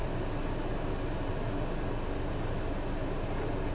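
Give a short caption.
Loud, steady rumble of typhoon wind buffeting the microphone over pounding surf.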